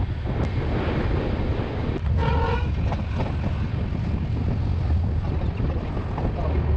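Passenger train running, a steady low rumble with wind buffeting the microphone, and a short horn blast about two seconds in.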